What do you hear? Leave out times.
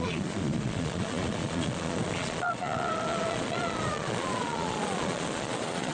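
Sea waves breaking and washing over shoreline rocks at the foot of a concrete wharf: a continuous rushing surf.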